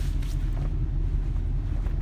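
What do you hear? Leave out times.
2017 Ford F-350 pickup idling, a steady low rumble heard from inside the cab, with light taps and rustles of the phone being handled.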